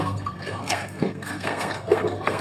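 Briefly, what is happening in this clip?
Dog eating quickly from a hand and plastic colander, making irregular light clicks.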